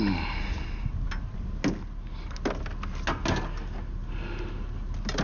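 Scattered metal clanks and knocks of scrap being handled and tossed, a few single hits and then a quick cluster near the end, with a brief falling squeak at the very start.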